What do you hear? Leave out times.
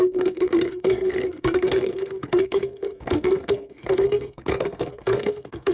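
Liquid poured into a glass with a steady pouring tone that rises slightly in pitch as the glass fills, over many sharp clicks from ice.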